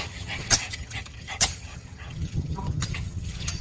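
A hunting dog panting and snuffling with its head in an armadillo burrow among rocks, searching for the animal. There is rustling throughout, with two sharp clicks, one under a second in and another about a second later.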